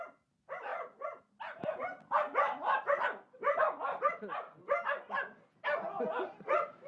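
Puppies barking in quick, repeated barks, several a second, with a short pause just under half a second in. They are barking at a moving remote-control car.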